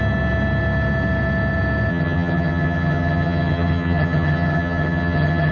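Helicopter in flight heard from inside the passenger cabin: a steady low rumble of rotor and engine with several steady high whining tones over it.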